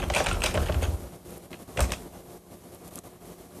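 Typing on a computer keyboard: a quick run of keystrokes for about the first second, then one more click about two seconds in.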